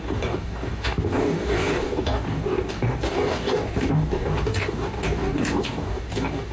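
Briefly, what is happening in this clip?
Two people slurping rice noodles and chewing.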